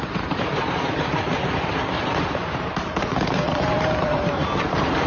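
Fireworks display going off in a dense, continuous barrage: a steady crackling rush with sharp bangs scattered throughout.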